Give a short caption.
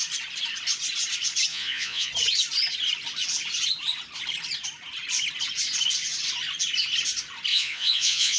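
A small flock of budgerigars chirping and warbling without pause, many quick notes overlapping.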